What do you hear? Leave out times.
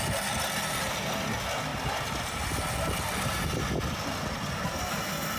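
Early-1900s vertical-boiler steam roller running as it drives slowly away, with irregular low knocks and a few sharper thumps over a steady mechanical noise.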